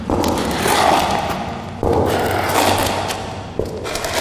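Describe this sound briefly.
Floor being cleaned.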